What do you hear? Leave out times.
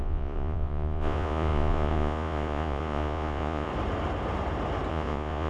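HST Class 43 diesel power cars running past with a measurement train, engines and wheels on the rails making a steady rumble.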